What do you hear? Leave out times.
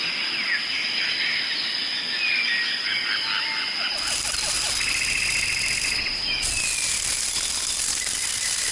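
Outdoor nature ambience: birds chirping now and then over a steady thin high whine.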